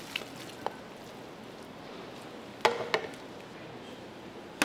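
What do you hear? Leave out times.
Scattered sharp knocks and clinks of kitchen work with utensils and containers, about a dozen spread out with pauses between.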